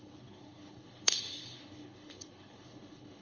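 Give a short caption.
Plug-in glass relay switched over by hand with its manual test lever: two sharp clicks.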